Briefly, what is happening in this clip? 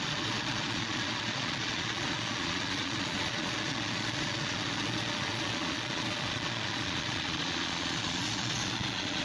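Steady rushing noise with a faint steady hum, unchanging throughout, starting and stopping abruptly.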